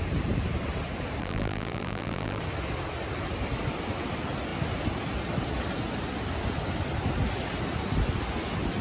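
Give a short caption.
The steady rushing roar of the Niagara River's whitewater rapids: a dense, even noise with no breaks.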